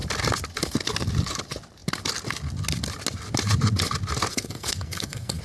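Irregular crackling, clicking and rustling with soft low thumps: a nylon cast net, fish and a plastic basket being handled by hand.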